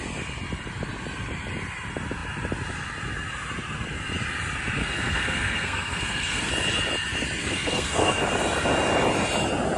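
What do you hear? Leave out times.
Airplane engines running on the airfield.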